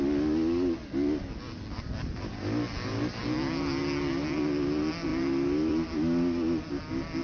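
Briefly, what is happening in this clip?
Off-road motorcycle engine heard close up through a helmet camera, revving up and down over and over as the rider works the throttle and gears at racing pace.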